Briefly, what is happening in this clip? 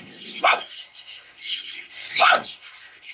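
Small dogs barking in short, high yaps, a few at a time with gaps between them.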